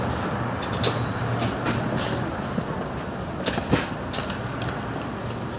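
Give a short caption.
Wire shopping cart being pushed along a tiled supermarket floor: a steady rolling noise with a few sharp clicks and rattles.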